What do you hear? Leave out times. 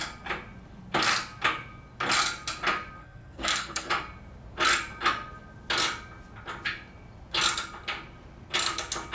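Ratchet wrench working a bolt on a steel dumbbell rack.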